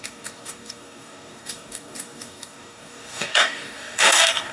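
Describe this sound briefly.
Hand tools being handled on a hard work board.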